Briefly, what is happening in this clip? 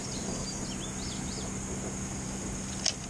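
Outdoor ambience.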